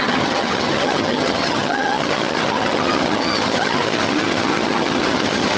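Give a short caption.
Small puppy yips and squeaks from a litter of Corgi–Australian Shepherd cross puppies at play.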